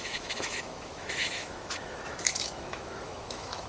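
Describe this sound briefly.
Footsteps crunching on gravel.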